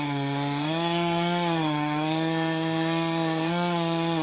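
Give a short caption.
A Neo-Tec chainsaw, a Husqvarna 395 clone, runs at full throttle through a large log, its pitch sagging again and again as the chain bites under load.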